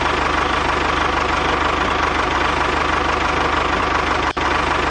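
Tractor-type engine idling steadily with a regular low knocking pulse. It cuts out for an instant about four and a half seconds in, then carries on as before.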